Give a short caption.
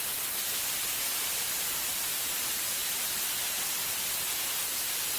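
Belt grinder running with a steel blank pressed against the belt, grinding the paint off the steel: a steady hiss with sparks flying.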